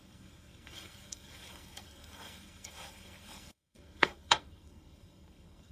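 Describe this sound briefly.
Silicone spatula knocking and scraping against a cooking pot as spinach and pasta in sauce are stirred.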